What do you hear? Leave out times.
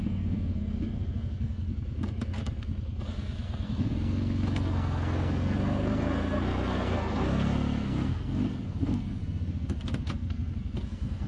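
Kawasaki Brute Force 650i ATV's V-twin engine running under varying throttle while plowing snow.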